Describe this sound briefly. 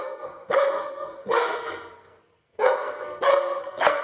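Labrador retriever barking in loud, sharp barks, about ten in all with a short pause after the first four. Between the last barks comes a low, steady growl.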